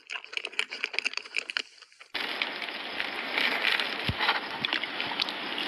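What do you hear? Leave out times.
Close-miked mouth sounds of eating crepe cake: wet chewing and small irregular clicks and smacks, in uneven clusters.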